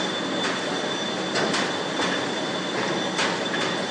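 Steady hum of factory machinery with a thin, constant high whine. Several short scuffs are heard over it, some close together, consistent with candy ropes being handled on the work table.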